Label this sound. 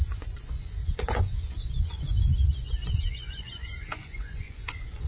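knife chopping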